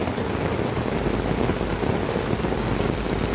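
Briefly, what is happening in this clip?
Heavy rain falling steadily: a dense, even hiss of a downpour that holds without a break.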